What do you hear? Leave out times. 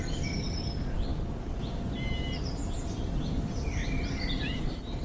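Many songbirds chirping and singing over a low rumble and a faint steady tone.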